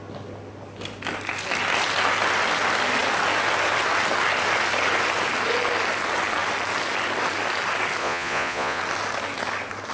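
Audience applauding: the clapping starts about a second in, holds steady, and dies away near the end.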